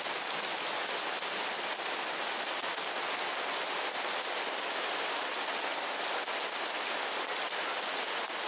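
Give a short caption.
Steady rain falling on a river's surface, a dense even hiss.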